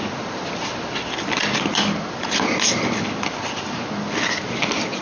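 Topps Star Wars Force Attax trading cards being handled and slid apart into a fan, the card edges rubbing, with a few crisp clicks about two to three seconds in.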